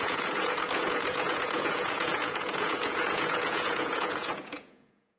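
Hand-cranked plastic circular knitting machine running, its latch needles clicking rapidly and steadily as the crank turns round after round, then slowing and stopping about four and a half seconds in.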